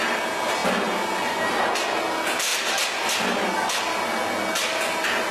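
Automatic sandpaper disc-cutting machine running: a steady machine hum with repeated sharp knocks at irregular intervals, roughly one or two a second, as it cuts discs from the sandpaper roll.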